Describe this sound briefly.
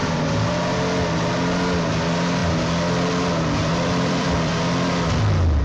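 Lifted Jeep Grand Cherokee's engine held at high revs under heavy load, its pitch wavering as the tyres churn through deep mud on a steep climb.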